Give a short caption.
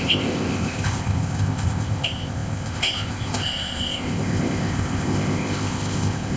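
Busy street traffic heard while riding through it: steady engine and wind noise.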